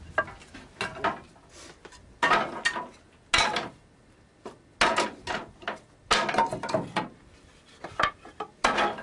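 Irregular sharp knocks and clinks of wood and metal at a steam locomotive's firebox, as firewood is handled at the firehole. They come in short clusters of a second or so, with brief pauses between them.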